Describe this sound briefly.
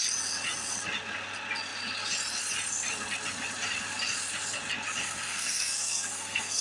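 Wood lathe spinning a small turned spindle while a hand-held tool rubs against the wood, giving a steady scraping hiss over a low motor hum.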